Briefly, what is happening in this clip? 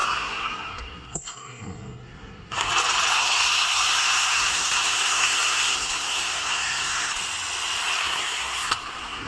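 DeWalt jigsaw sawing through a perforated steel cable tray, a loud steady buzzing cut.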